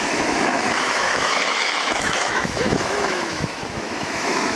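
Wind buffeting the microphone with a steady rush of snowboard sliding and scraping on packed snow.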